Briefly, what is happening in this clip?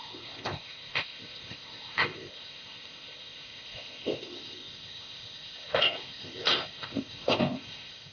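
Beef and chana dal sizzling in a pot while a wooden spatula stirs and scrapes through them, with sharp knocks against the pot.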